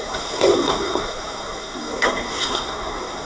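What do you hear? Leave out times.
Metal spatula clanking and scraping against a large metal wok during stir-frying.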